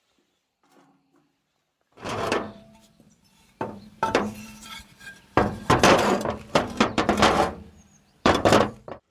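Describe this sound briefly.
Irregular knocks and scrapes.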